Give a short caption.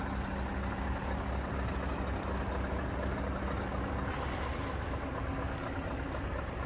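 Scania R580's 16-litre V8 diesel idling with a steady low rumble.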